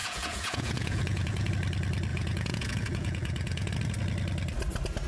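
Harley-Davidson Dyna Wide Glide V-twin engine turning over for about a second, then catching and idling steadily.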